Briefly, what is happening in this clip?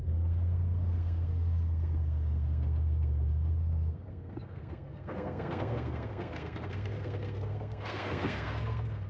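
Wrecker towing a pickup down a rocky dirt trail: a steady low rumble of engine and tyres on gravel.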